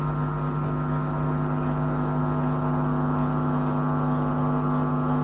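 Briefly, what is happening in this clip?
Steady electrical hum, a low buzz with several overtones held at one pitch. No other sound stands out.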